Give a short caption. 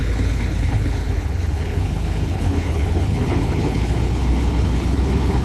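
Steady low diesel engine running from a Komatsu HB205-1 hybrid excavator and a dump truck as the excavator loads soil into the truck's bed. A few sharp knocks and thuds come now and then.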